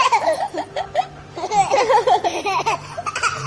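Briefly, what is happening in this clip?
A toddler laughing in several bursts of giggles.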